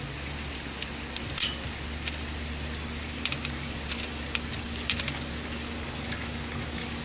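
Speargun trigger mechanism clicking as its plastic trigger and steel sear are worked by hand: one sharp snap about one and a half seconds in, then a few lighter clicks.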